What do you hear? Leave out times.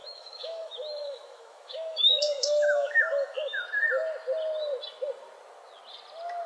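Several birds calling together in forest.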